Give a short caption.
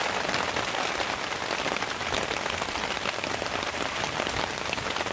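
Heavy rain in a downpour, a dense steady hiss.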